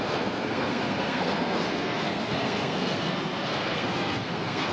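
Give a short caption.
Twin Rolls-Royce Trent 1000 turbofans of a Boeing 787 Dreamliner at takeoff thrust as it climbs away: a loud, steady rushing rumble with no breaks.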